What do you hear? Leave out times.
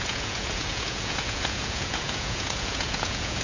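Gentle, light rain falling.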